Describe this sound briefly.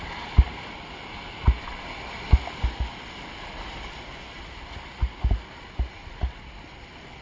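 Whitewater rushing around a kayak running a rapid, with many irregular sharp slaps and knocks against the boat.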